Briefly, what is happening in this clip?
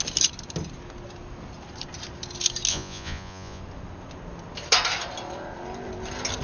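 Metal clinks and knocks of climbing and rigging hardware being handled against the tower's steel mounting pipes, scattered irregularly, over a steady background rumble.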